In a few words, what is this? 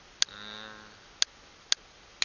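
computer clicks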